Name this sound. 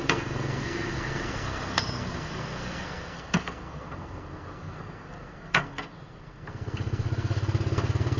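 engine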